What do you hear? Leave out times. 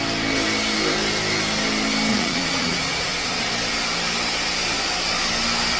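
Phoenix Automotive PA-7335 in-floor scissor lift being raised.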